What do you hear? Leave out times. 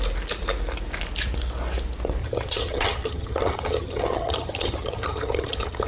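A person chewing chicken curry and rice eaten by hand, close to the microphone, with frequent irregular wet mouth clicks. A low steady hum sits underneath.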